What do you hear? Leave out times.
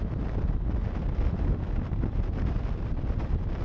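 Steady wind rushing and buffeting over the camera microphone on a motorcycle at freeway speed, with the 2016 Honda CB500X's parallel-twin engine and road noise running underneath.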